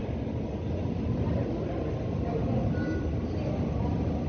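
Passenger train rolling past, a steady rumble of its wheels on the rails.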